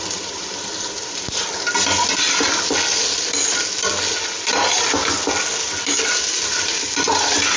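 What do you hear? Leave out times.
Chickpeas going into hot, sizzling onion-and-spice masala in a steel pot.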